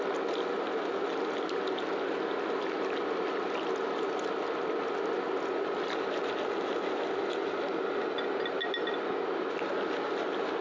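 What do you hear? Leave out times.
Wire whisk stirring hot milk and cream in a nonstick pan while the egg-yolk mixture is poured in, over the steady hum of an electric cooktop.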